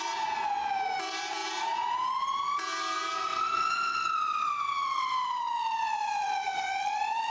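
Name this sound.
siren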